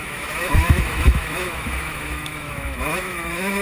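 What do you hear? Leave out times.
Motocross dirt bike engine being ridden hard on the track, its pitch rising and falling over and over as the throttle opens and closes through turns and straights, heard close from an on-bike camera with low thuds on the microphone.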